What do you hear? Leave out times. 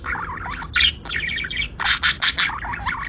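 White budgerigar warbling.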